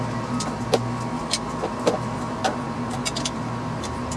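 Scattered light metallic clicks, roughly one every half second, from a hand wrench working the cover bolts of a Briggs & Stratton Intek V-twin engine, over a low steady hum.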